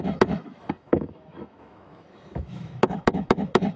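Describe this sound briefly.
Hammer tapping the plastic handle of a screwdriver held point-down, in three quick runs of about six to eight light blows each, driving the screwdriver's tip into a surface.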